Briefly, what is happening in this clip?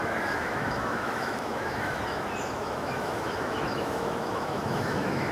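Daytime outdoor bird ambience.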